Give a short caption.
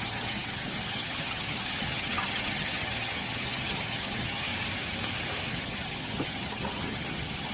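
Chopped cluster beans sizzling steadily in a nonstick pan on a low flame, cooking in their own steam without water.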